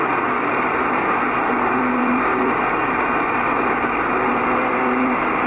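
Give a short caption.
The Russian military 'buzzer' on 4625 kHz (UVB-76), received in upper sideband on an Icom IC-R8500 communications receiver.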